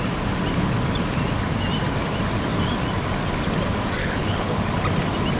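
Steady low outdoor rumble with a faint hum, and faint short high chirps from distant birds scattered through it.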